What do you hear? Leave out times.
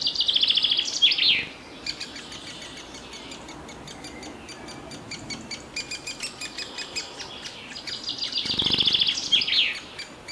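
Great spotted woodpecker nestlings begging in their tree-hole nest.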